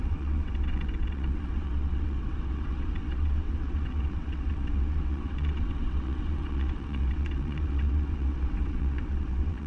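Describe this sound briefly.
Wind rushing over the microphone of a wing-mounted camera on a hang glider in flight: a steady, deep rumble with buffeting.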